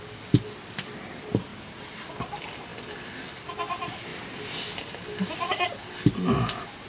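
A wooden stirring stick knocking sharply against a metal cooking pot three times while rice is stirred, with a goat bleating in short calls in the second half.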